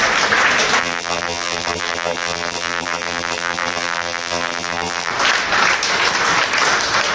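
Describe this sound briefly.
Many people clapping together in steady, sustained applause, a dense patter of overlapping hand claps.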